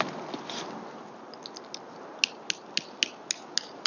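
Hands working a tent corner stake and its cord among dry leaves: rustling, then a quick run of about eight light clicks, roughly four a second, and a single heavier knock at the end.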